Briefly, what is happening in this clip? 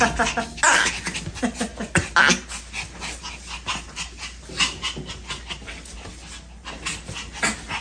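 Two Pomeranians playing on a bed.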